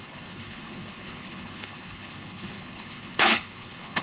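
Steady low background hum, then about three and a half seconds in a short rough scrape as a smartphone is set down on a silicone repair mat, followed a moment later by a light click.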